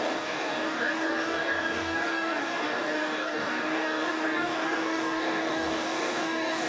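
SINOMACH 717H motor grader's diesel engine running steadily as the grader drives slowly over gravel, with a steady whine above the engine note.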